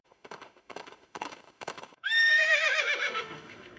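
Horse hooves clip-clopping, about four strikes a second, then a loud horse whinny about two seconds in, its pitch wavering and falling as it fades.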